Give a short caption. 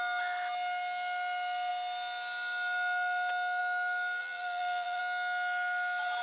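Federal Signal 2001-SRN rotating electromechanical tornado siren sounding a steady alert tone in a routine test. Its loudness swells and dips as the rotating horn sweeps past.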